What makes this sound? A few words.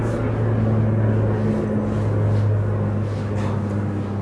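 bell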